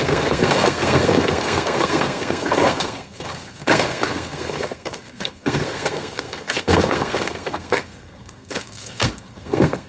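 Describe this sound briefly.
Hands rummaging through a fabric storage basket of loose items.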